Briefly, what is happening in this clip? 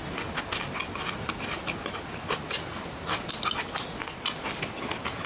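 Close-miked chewing: wet mouth sounds with many small, irregular crunchy clicks as a mouthful of food is chewed.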